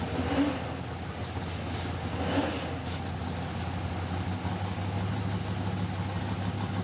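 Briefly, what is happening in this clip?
A donk Chevrolet Caprice's engine idling at the starting line, blipped up in a few short revs.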